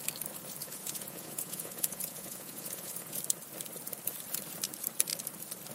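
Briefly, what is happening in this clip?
Wood logs burning in a fireplace: faint, irregular crackling and small pops over a soft, steady hiss of the fire.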